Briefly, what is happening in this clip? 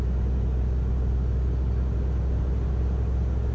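Scania R450 truck's diesel engine running steadily on the road, a loud low drone with road noise.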